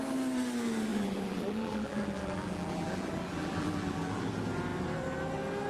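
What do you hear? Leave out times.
Several sport motorcycles running at speed on a race track. Their engine notes overlap and keep sliding down and up in pitch.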